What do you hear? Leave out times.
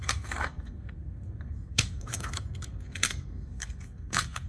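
Irregular sharp clicks, snaps and scrapes of a plastic three-pole circuit breaker being handled and worked at with hand tools, over a low steady hum.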